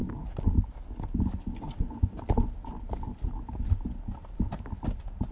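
Footsteps of people walking on a hiking trail: irregular thuds and knocks at uneven spacing.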